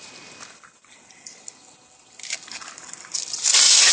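Dry leaf litter rustling and crackling as an armadillo roots through it. It starts near silent and grows louder over the last two seconds, then comes a short high yelp that falls steeply in pitch just before the end.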